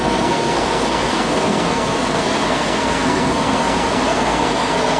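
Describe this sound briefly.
A loud, steady roar with a low hum underneath.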